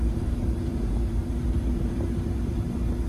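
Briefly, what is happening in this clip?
Newark AirTrain monorail running, a loud steady rumble with an electric motor whine.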